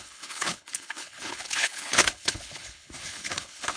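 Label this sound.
bubble wrap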